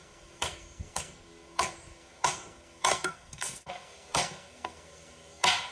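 Collins hatchet splitting small pieces of kindling on a wooden stump: about a dozen sharp knocks, roughly one every half second, the loudest about five and a half seconds in.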